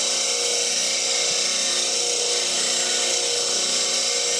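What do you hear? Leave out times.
8-inch slow-speed (1725 rpm) bench grinder running with a skew chisel's bevel held against its CBN wheel: a steady grinding hiss over the motor's even hum.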